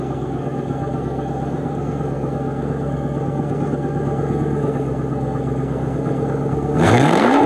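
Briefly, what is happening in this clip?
2010 Ford Mustang GT's 4.6-litre V8 with reworked exhaust, heard at the tailpipes.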